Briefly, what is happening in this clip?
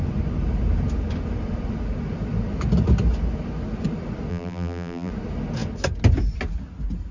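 Low rumble of road and engine noise heard inside a vehicle's cabin while driving. It slowly gets quieter as the vehicle comes to a stop.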